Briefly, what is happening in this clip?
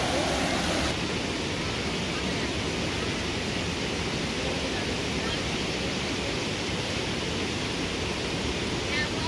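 Shallow creek water rushing over rocks, a steady hiss.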